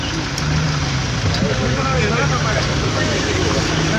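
A vehicle engine idling with a steady low hum, with faint voices in the background.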